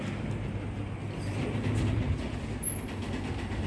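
Freight elevator car running: a steady low hum and rumble inside the stainless-steel car, swelling slightly midway.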